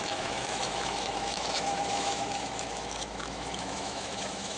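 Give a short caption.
2014 Jeep Grand Cherokee crawling off-road over wet rock.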